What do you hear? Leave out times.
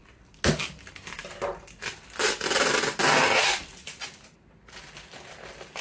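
Plastic packaging being opened by hand: an inflatable air-column cushion wrap is cut with a knife and pulled apart, crinkling, rustling and tearing.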